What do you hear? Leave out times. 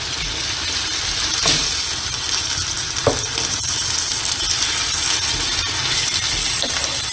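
Kimchi and canned tuna sizzling as they fry in a nonstick frying pan. A wooden spatula stirs and taps through the mix a few times.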